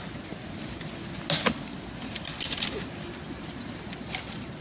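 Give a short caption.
Chestnuts clicking and knocking as they are gathered by hand.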